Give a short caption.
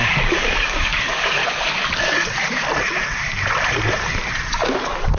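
Shallow seawater lapping and trickling over a rocky reef flat, a steady wash of noise.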